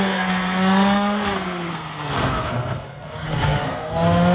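Petrol-engine ice auger running as it bores through lake ice. The engine slows and drops in pitch around two to three seconds in, then revs up louder again about a second before the end.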